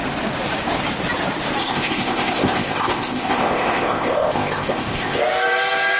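Steam train running, a steady rushing rumble and clatter of wheels on rail heard from a passenger coach. About five and a half seconds in, the C12 steam locomotive's whistle sounds for about a second, several notes at once, and cuts off sharply.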